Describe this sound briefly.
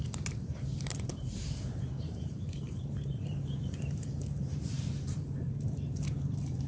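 Cats crunching dry kibble.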